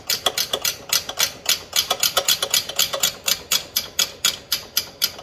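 A 10 mm ratcheting wrench clicking steadily as it turns a bolt, with quick, even clicks about six a second.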